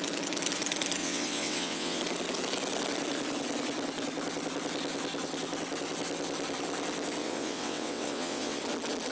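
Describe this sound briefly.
2012 Harley-Davidson Fat Bob's 103 cubic inch air-cooled V-twin idling steadily through aftermarket Vance & Hines exhaust pipes.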